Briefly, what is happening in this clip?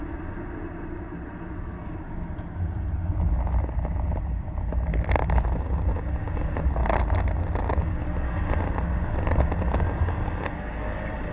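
2011 Subaru WRX's stock EJ255 turbocharged flat-four engine pulling under load, heard from inside the cabin together with tyre and road noise on a wet track.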